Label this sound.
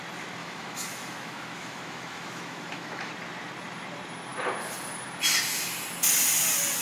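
air brake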